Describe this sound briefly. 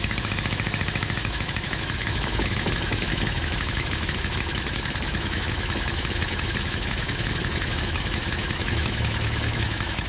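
Two miniature Webster single-cylinder four-stroke model engines running together at a fast, steady idle on coil ignition. Both are newly built and not yet fully tuned.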